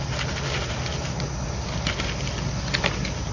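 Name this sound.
dry leaves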